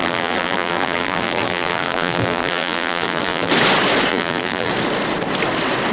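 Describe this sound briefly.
Choppy sea water washing and splashing as a North Atlantic right whale calf rolls at the surface beside a small boat.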